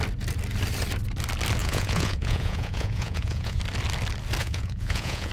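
Paper bags rustling and crackling as they are handled and opened: a white paper carrier bag, then a brown greaseproof-lined paper food bag. A steady low hum runs underneath.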